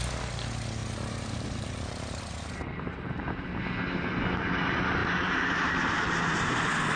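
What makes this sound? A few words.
jet airliner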